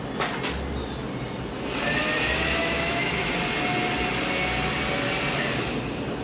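A small motor running with a steady hissing whir, starting about two seconds in and stopping suddenly about four seconds later.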